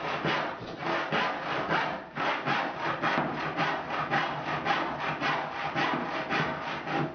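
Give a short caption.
Handsaw cutting through a thin wooden board in even, continuous back-and-forth strokes.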